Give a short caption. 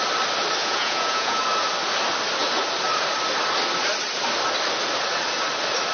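Steady loud hiss of machinery in an exhibition hall, with a thin steady whine running through it.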